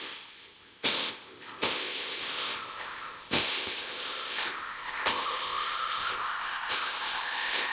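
Drywall-mud spray gun hissing in five trigger-pulled bursts as it sprays a yellow-tinted guide coat onto gypsum wall panels: a short one, then four of about a second each, each starting and stopping abruptly. Near the end the spraying stops and a fainter steady whine remains.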